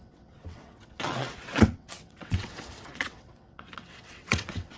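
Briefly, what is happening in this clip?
Cardboard box being opened by hand: scattered clicks and light scrapes.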